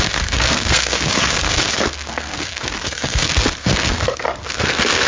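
Plastic bubble-wrap packaging crinkling and crackling as it is handled and cut open with scissors: a dense run of crackles with a couple of brief lulls.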